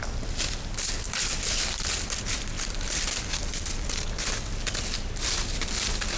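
A white-tailed buck close by, crunching acorns and moving through dry fallen leaves: a dense, irregular run of sharp crackles and rustles that starts about half a second in and dies away near the end.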